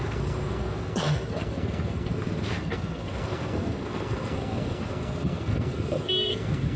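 Steady engine rumble and crowd noise, with a few sharp knocks and a short vehicle-horn toot near the end.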